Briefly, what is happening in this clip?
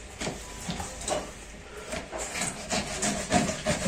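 Kitchen utensil work during food preparation.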